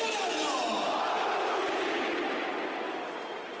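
A packed stadium crowd shouting in unison, one long drawn-out massed shout that eases off near the end as the next one rises. It is the home fans calling out a player's name during the starting line-up announcement.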